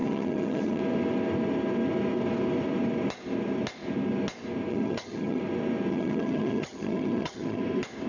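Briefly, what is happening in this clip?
Hand hammer striking red-hot steel on an anvil.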